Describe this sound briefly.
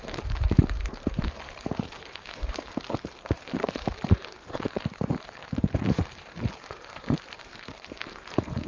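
Wet snow pattering on an umbrella overhead: a faint, dense, irregular run of light ticks.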